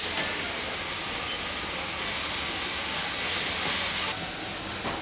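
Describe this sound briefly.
Factory machinery over a steady background hum, with two short bursts of hiss.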